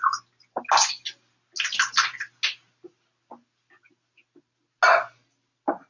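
Canned diced tomatoes sliding out of the can and splashing into a pot of broth in a few short, wet plops, the loudest about five seconds in.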